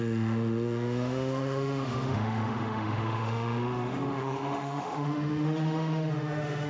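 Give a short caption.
Bilcross race car's engine running hard, its pitch climbing and dropping again and again as it accelerates and lifts off, with tyre squeal and skidding mixed in.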